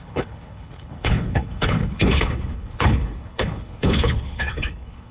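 A butcher's cleaver chopping mutton on a wooden block, about nine heavy chops at uneven intervals, cutting the meat into small pieces.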